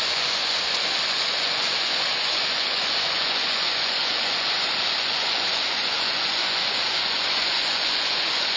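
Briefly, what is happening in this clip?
Mianus River running high after a heavy rain and snowmelt.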